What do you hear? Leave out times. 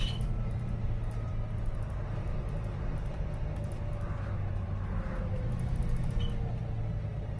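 Inside a Volvo B9TL double-decker bus under way: its diesel engine runs steadily, the engine note stepping up and down several times.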